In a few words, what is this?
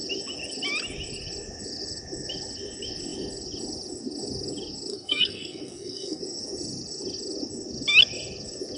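birds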